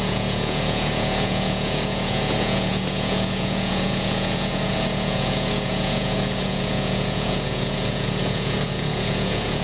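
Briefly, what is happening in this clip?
Side-by-side UTV's engine running steadily as it drives along a dirt trail, heard from on board: a constant drone with no pauses.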